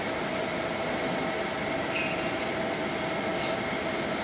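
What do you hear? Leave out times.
Steady drone and hiss of workshop machinery running.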